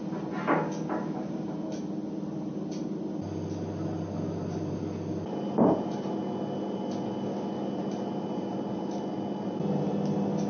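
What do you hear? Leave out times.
Steady low mechanical hum.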